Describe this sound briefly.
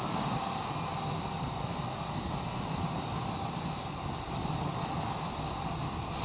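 Motorcycle engine heard while riding.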